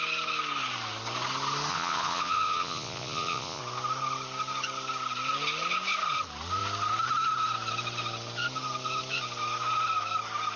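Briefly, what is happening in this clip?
Sport motorcycle engine held at high revs during a burnout, the spinning rear tyre squealing steadily against the pavement. The revs rise and dip again and again.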